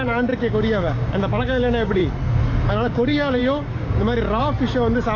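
A man talking continuously to the camera, with a steady low street hum beneath his voice.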